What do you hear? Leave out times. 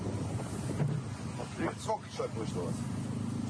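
Army cargo truck's engine running steadily, with wind buffeting the microphone and men's voices cutting in now and then.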